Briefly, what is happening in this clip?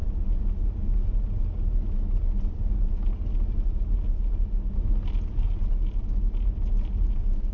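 Chevrolet V8 car cruising steadily on a gravel road: a constant low rumble of engine and tyres, with faint crackles of gravel now and then.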